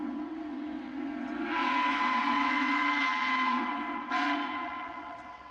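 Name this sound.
steam whistle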